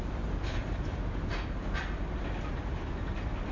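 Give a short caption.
Steady low rumble of a large car ferry's engines and machinery, heard from its open upper deck as it manoeuvres in to berth, with a few faint clicks.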